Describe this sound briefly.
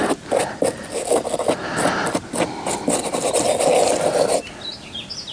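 A small hand brush scrubbing corrosion off a lead-acid battery cable's ring terminal.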